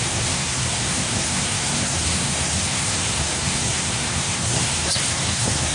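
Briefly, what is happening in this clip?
Steady hiss of rain, with short sharp clicks and knocks now and then as split sticks of wood are stacked by hand.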